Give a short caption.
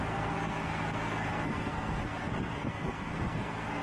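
Caterpillar C12 diesel engine of a Kenworth T800B dump truck idling steadily.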